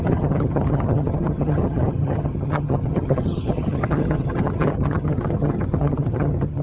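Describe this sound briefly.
Wind buffeting the microphone over the road noise of a moving vehicle.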